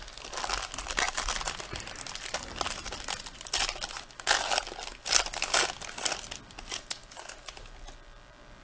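A foil trading-card pack being torn open and crinkled by hand: irregular ripping and rustling, loudest around the middle, fading to lighter rustles near the end.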